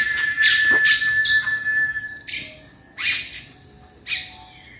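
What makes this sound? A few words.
birds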